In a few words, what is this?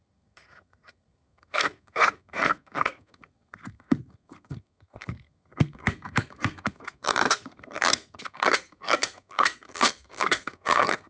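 rubber balloon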